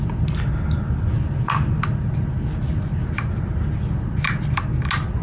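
Scattered light clicks and taps of a plastic tourniquet holder and its metal mounting plate being handled, about seven small knocks spread through, over a faint steady low hum.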